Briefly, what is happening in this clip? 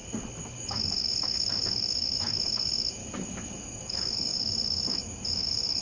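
Night insects singing: one high, steady pulsing trill runs on throughout.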